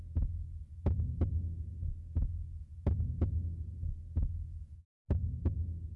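Suspense soundtrack: heartbeat-like thuds, some in close double beats, about once a second over a steady low drone. The sound cuts out for a moment about five seconds in.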